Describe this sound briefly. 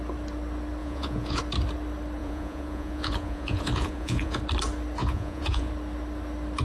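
Typing on a computer keyboard.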